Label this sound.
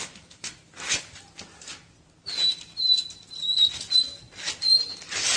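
spray bottle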